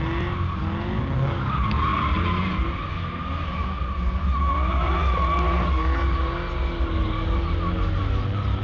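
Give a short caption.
Drift car sliding through a cone course.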